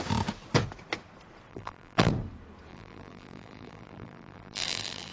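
A few sharp clicks and knocks, then a car door shutting with a solid thump about two seconds in. A low steady hum follows, with a short rushing hiss near the end.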